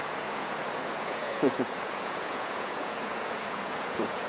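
Steady rushing of water through rapids, with a brief falling shout about one and a half seconds in and a fainter one near the end.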